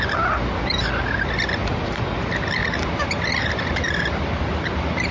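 Rainbow lorikeets chattering in short, high squeaky chirps, scattered throughout, over a steady low hum. A single sharp click about two seconds in.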